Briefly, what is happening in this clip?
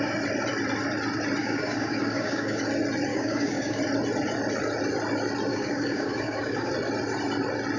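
Tractor-powered rice mill running steadily under load, a continuous rattling mechanical din from its belts, pulleys and hulling and polishing machinery.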